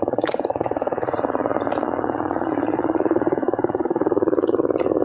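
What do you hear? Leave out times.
Small petrol engine running steadily with a fast even pulse, with a few light clicks and knocks from handling fishing tackle over it.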